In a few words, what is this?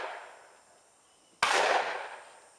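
gunshot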